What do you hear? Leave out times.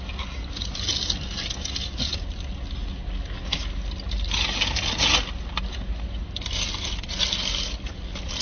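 Paper sandwich wrappers rustling and crinkling in short bursts, with chewing, over a steady low hum in a car cabin.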